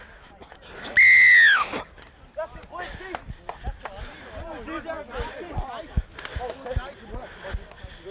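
A referee's whistle blown once in a single clear blast of under a second, about a second in, dropping in pitch as it stops. Scattered voices of players and spectators and a few low thumps follow.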